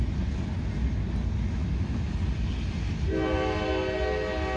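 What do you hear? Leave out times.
Freight train rolling past, a steady rumble of wheels on rails.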